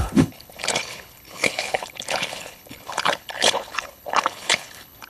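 A fork mashing and crumbling firm tofu in a ceramic dish, close up: a quick, irregular series of soft, wet, squishy strokes.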